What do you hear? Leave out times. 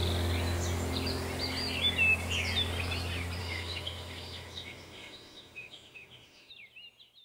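Birds chirping over a steady low hum.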